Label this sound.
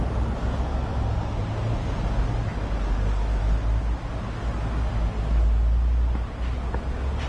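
street ambience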